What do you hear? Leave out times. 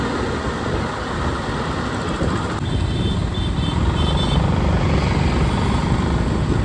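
Wind buffeting the microphone of a moving camera, a steady rushing rumble with road traffic under it.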